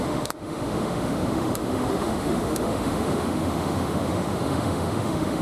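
Heavy surf: big waves breaking and washing onto the beach in a steady roar. A sharp click and a brief dip in the sound come about half a second in.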